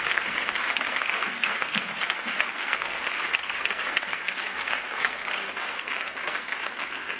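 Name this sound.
applause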